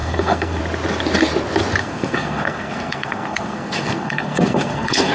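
Light scattered clicks and knocks of footsteps and camera handling as someone walks through a trailer carrying the camera, over a low hum that stops about one and a half seconds in.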